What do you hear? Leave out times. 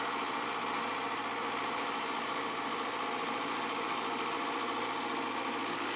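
Belarus MTZ-952 tractor's four-cylinder turbodiesel engine running steadily under load while pulling a potato planter, growing slowly louder as it approaches.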